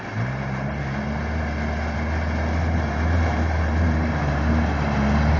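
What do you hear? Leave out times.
Suzuki Samurai's engine pulling steadily under a loud rushing hiss of water and wind as it wades through a muddy pond.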